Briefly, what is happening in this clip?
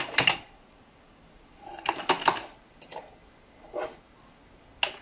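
Computer keyboard keys tapped by hand.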